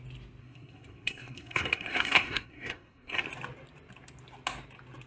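Handling noise from a thin paperboard box and small plastic honey pouches: scattered short clicks, taps and rustles as they are handled and the box is closed.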